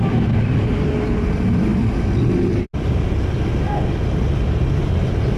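Steady outdoor street ambience with a low rumble of traffic. The sound cuts out for an instant about three seconds in.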